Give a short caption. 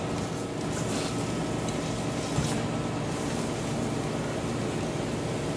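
A noisy truck's engine running steadily, an even low drone with several hum tones.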